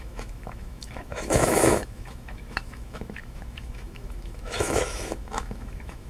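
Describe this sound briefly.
Close-up eating sounds of spicy glass noodles: chewing.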